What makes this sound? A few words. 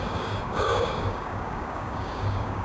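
breathing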